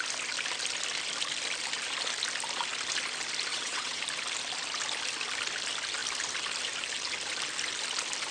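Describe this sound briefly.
Small garden-pond waterfall: water spilling steadily over slate stones into the pond, a continuous trickling splash.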